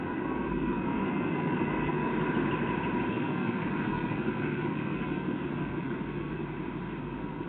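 XPT diesel passenger train passing a PN steel freight train: a steady rumble of wheels and running gear with a few held whining tones above it, building to its loudest about two and a half seconds in and slowly easing off.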